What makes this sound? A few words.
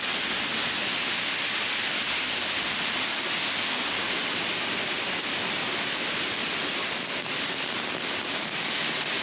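rain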